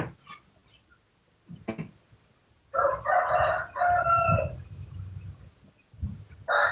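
A rooster crowing twice: a multi-part crow a few seconds in and another near the end. Before them come two short knocks of particleboard panels being handled.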